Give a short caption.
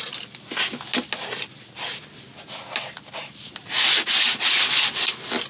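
A cloth wiping and rubbing over the body of a Panasonic HMC-152 camcorder in short, irregular scratchy strokes, working into its small parts.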